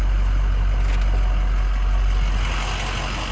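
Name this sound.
truck engine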